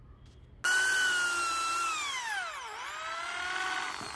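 Makita M0801B 500-watt hammer drill in drill mode, driving an HSS bit into wood. Its motor starts suddenly about a second in with a loud whine, the pitch sinks steadily to a low point about two seconds later, then climbs back up.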